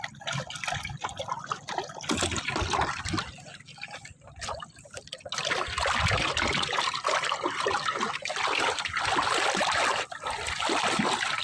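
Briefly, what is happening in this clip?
Sea water lapping and trickling against the side of a small outrigger boat, with irregular small splashes.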